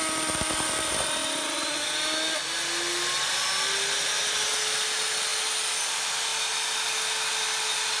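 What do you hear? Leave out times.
Kinematica Polytron PT 1035 homogenizer drive motor running at high speed: a whine over a hiss.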